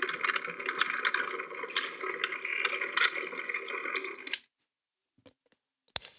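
Small motor of a tornado-vortex toy running with a steady whir and dense rattling clicks; it cuts off suddenly about four seconds in, followed by a few light clicks.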